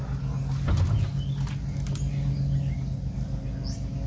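A plastic whitewater kayak being tipped up and stood on its end: one sharp thump about half a second in, then a few lighter knocks. A few bird chirps near the end, over a steady low hum.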